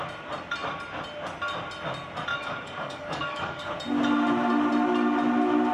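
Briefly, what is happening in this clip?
Double-headed steam locomotives, Reading & Northern 425 and CNJ 113, approaching with a fast, even beat of exhaust chuffs that grows louder.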